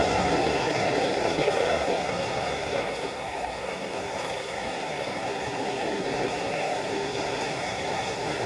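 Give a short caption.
Several OO gauge model locomotives running at once on the layout's track: a steady whine of several tones from their electric motors over the sound of wheels on rail.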